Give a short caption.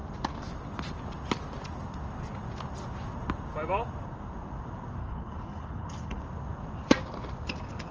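Tennis ball struck by rackets and bouncing on a hard court, heard from a distance as sharp pops at irregular intervals.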